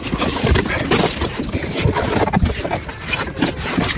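Irregular knocks, clicks and rustling of camping gear and packed items being handled and unpacked.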